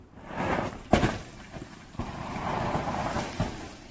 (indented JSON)
{
  "title": "Saint-Martin Le Vinoux, France - Cement mine",
  "date": "2017-03-26 10:15:00",
  "description": "We are exploring an underground cement mine. Especially, we are trying to reach an upper level, using a dangerous chimney. Small cements rocks are falling from everywhere.",
  "latitude": "45.20",
  "longitude": "5.72",
  "altitude": "311",
  "timezone": "Europe/Paris"
}